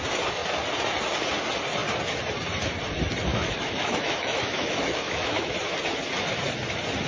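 Heavy hail pelting wet ground in a dense, steady rattle of countless small impacts.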